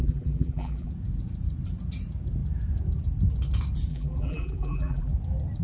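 Newborn cockatiel chicks peeping faintly, a scatter of short high chirps, over a steady low rumble.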